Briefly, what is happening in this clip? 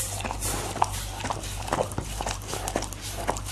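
Dog licking sticky honey off a wooden cutting board.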